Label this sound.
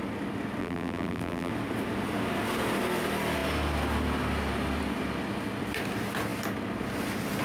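background hum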